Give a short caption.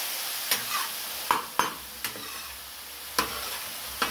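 Mutton chops and chopped garlic sizzling in oil on a large iron tawa while a metal spatula stirs and turns them.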